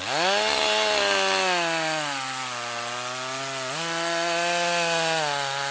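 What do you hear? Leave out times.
Chainsaw engine running at high revs, as if cutting wood.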